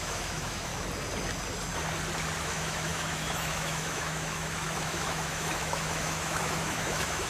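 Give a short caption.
Creek water flowing steadily.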